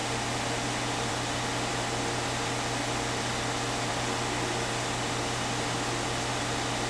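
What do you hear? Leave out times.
Aquarium pump and filtration equipment running: a steady low hum with an even hiss, unchanging throughout.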